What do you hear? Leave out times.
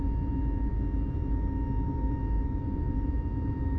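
Twin jet engines of an Airbus A320-family airliner climbing after takeoff, heard inside the cabin as a steady, loud rush with a constant high whine.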